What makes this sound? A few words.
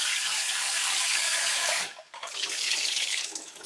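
kitchen sink water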